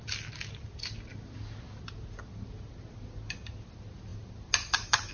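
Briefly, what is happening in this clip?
Small plastic toy containers of foam beads handled and emptied into a bowl of slime: scattered sharp clicks and light rattles.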